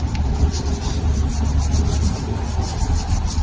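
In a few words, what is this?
fur rubbing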